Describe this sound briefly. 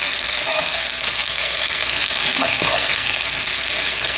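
Sliced potatoes sizzling in hot oil in a skillet, a steady frying hiss as the water cooks out of them.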